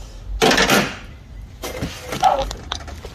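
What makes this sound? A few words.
hand tools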